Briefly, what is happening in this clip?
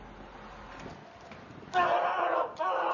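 A low background hum.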